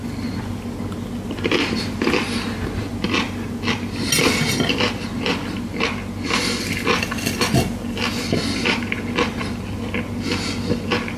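Metal fork clinking and scraping against a plate, with chewing of fried chicken in between; the sharpest clink comes about four seconds in.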